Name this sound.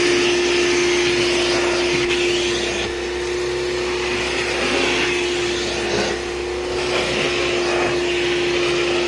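vacuum cleaner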